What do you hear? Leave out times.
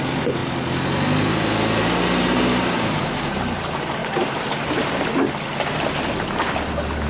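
2022 Ford Bronco's engine rising and falling in revs as it crawls up a shallow rocky creek bed, over a steady wash of water splashing and tyres on wet rock.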